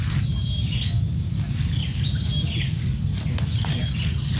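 Short, high chirps of wildlife repeating every half second to a second over a steady low rumble. Near the end come a few sharp snaps of dry leaves and twigs underfoot as a person stands and steps in leaf litter.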